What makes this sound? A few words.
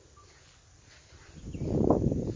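golf club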